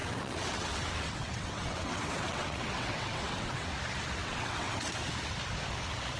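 Small, gentle waves breaking and washing up the sand at the water's edge, the wash swelling and easing, loudest about half a second in. Underneath is a low steady rumble of wind on the microphone.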